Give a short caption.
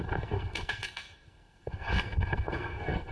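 Handling noise from the camera as it is fitted and adjusted by hand.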